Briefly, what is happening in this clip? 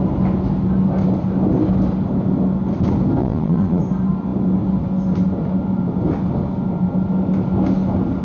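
Alstom Citadis tram running along the street, heard from inside the passenger cabin: a steady low hum over rolling rail noise.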